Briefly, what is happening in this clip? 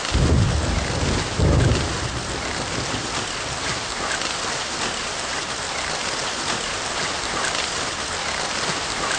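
Steady heavy rain pouring down, with low rumbles of thunder breaking through.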